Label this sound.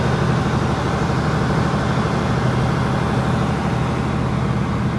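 diesel generator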